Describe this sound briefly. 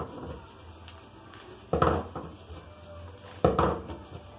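Spruce and thuja branches being worked by hand into a wreath garland.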